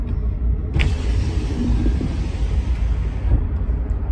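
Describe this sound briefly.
Steady low car-cabin rumble of road and engine noise while riding in a moving car.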